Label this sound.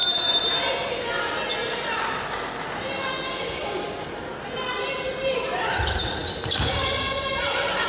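game horn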